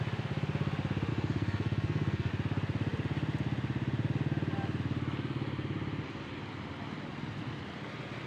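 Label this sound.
motorcycle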